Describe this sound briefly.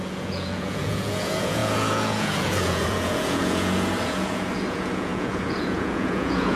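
A dog barking at the street in short, repeated barks.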